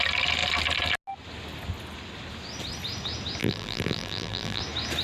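Fish steaks deep-frying in hot oil, a loud crackling sizzle that cuts off abruptly about half a second in. Then quiet open air, in which a bird calls in a rapid series of short high chirps, with two light clicks among them.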